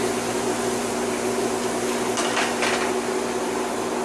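Steady low electrical hum and fan noise from the powered-up IMSAI 8080 computer. A few faint ticks come about two and a half seconds in as the meter probes touch the card.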